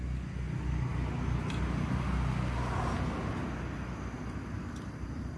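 A motor vehicle passing by: a low engine rumble that swells about two and a half seconds in, then slowly fades.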